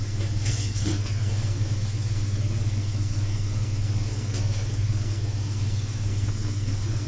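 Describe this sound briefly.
A steady low hum, with faint chewing of soft, ripe papaya slices on top.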